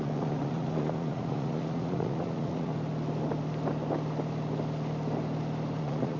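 Tow boat's engine running at a steady speed with a constant low hum, over the rush of its wake and wind on the microphone. A few short slaps or knocks come through near the middle.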